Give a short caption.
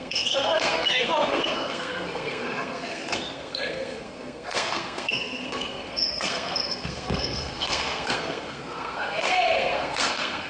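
Badminton rally: repeated sharp hits of rackets on the shuttlecock, short high squeaks, and players' brief calls and voices in a gymnasium hall.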